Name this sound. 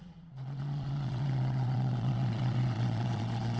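truck engine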